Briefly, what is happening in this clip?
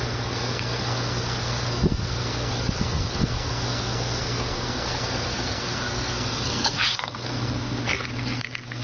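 Steady low hum and hiss of background noise.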